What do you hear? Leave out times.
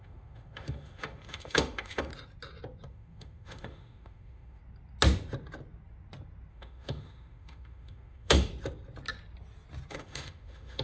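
Pliers clicking, tapping and snapping against the spring clip and metal parts of a garage door opener's worm-gear assembly, improvising in place of a clip remover. The clicks are irregular and scattered, with a few louder snaps, over a low steady hum.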